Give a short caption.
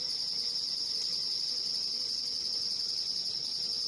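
Steady, high-pitched drone of an insect chorus in forest, unbroken and even in level, with no bird calls standing out.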